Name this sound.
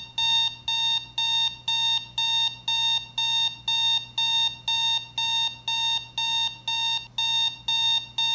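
alarm clock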